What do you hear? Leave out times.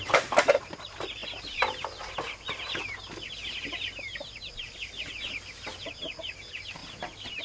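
Chickens clucking and calling continuously, with occasional sharp knocks.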